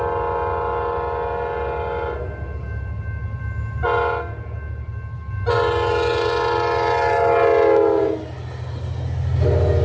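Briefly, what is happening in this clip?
Horn of a TEXRail commuter train, a Stadler FLIRT diesel multiple unit, sounding the grade-crossing signal: a long blast, a short one.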